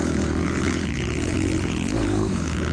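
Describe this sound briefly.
2006 Honda CRF250R's single-cylinder four-stroke dirt bike engine pulling away and riding, its pitch rising and dropping back several times as the throttle is worked and gears change.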